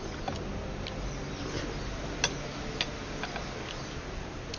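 Cooked blue crab being eaten: scattered sharp cracks and clicks from the shells being broken and handled, over a steady low rumble.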